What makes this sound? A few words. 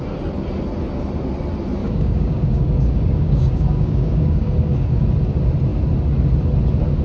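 airplane cabin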